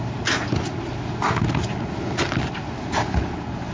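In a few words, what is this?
footsteps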